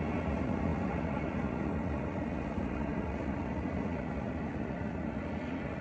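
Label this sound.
gas torch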